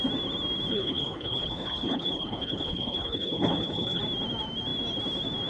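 A steady high-pitched whine held at one pitch with a slight waver, over the low running rumble of an electric commuter train and a few faint voices.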